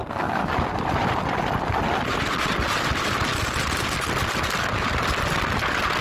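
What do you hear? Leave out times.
Storm-force wind blowing across a smartphone's microphone, a loud, steady rushing noise that swells and eases in gusts.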